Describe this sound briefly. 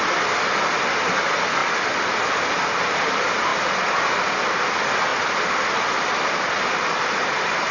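Rain falling steadily, an even hiss with no separate drops standing out.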